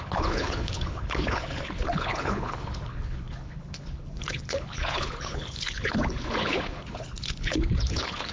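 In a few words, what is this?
kayak paddle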